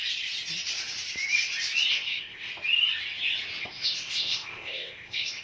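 Many small pet birds chirping at once: a dense, overlapping chatter of short high chirps and quick gliding notes that never lets up.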